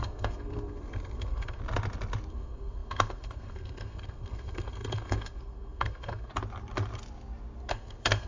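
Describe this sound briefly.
A small screwdriver and hands working on a laptop's plastic bottom cover: irregular clicks, taps and light scrapes as the cover's screws are taken out.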